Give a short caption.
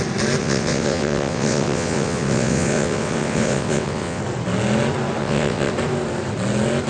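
Several demolition derby cars' engines revving up and down as they ram one another, with occasional crashes of metal on metal.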